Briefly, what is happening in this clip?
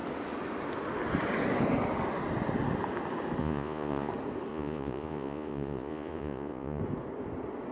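Airbus A380's jet engines running at taxi power, a steady rumble and hiss with wind buffeting the microphone.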